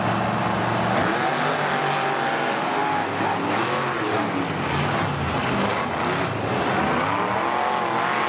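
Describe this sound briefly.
Two monster trucks racing, their supercharged big-block V8 engines revving hard, repeatedly rising and falling in pitch as they accelerate and back off.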